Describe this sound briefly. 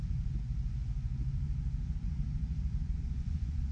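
Steady low rumble of a passenger ferry under way.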